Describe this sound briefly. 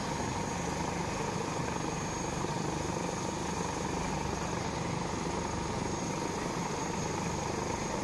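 Airbus H145 twin-turbine helicopter running on the ground with its rotor turning: a steady mix of rotor and turbine noise with a high whine running through it.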